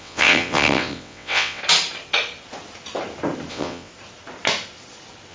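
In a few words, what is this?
wheel spindle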